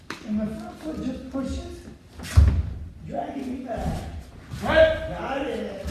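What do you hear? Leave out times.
Dull thuds of kicks and feet landing on taekwondo chest protectors and foam mats in a large hall.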